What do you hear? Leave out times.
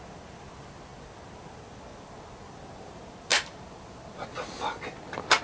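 Savage bolt-action .222 rifle that fails to fire.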